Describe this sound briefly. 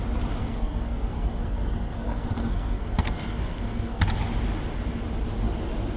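Basketballs bouncing on a wooden hall floor: a few sharp, separate thuds.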